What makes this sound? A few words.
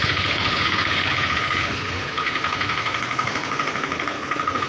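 auto-rickshaw engine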